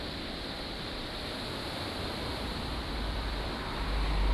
sound of the waves, The sound of rain, Traffic Sound
Changbin Township, 花東海岸公路13號, 8 September 2014, ~14:00